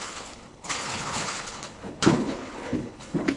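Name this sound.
air fryer drawer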